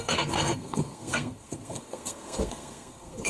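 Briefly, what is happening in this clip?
Intermittent clatter and scraping from work on a brick wood stove with a cast-iron cooktop.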